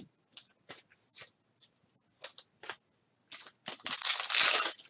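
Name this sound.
card pack wrapper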